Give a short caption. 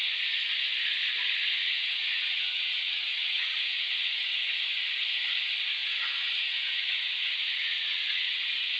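Flour-coated chicken pieces frying in hot oil.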